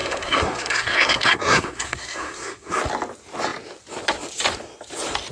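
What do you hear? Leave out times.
Footsteps crunching and scraping irregularly on dry, stony ground, with some rubbing and rustling.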